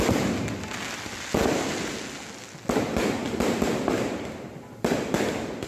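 Aerial fireworks going off: a quick string of sharp bangs, each trailing away in a rumbling crackle, with bigger reports about a second in, two and a half seconds in and near the end.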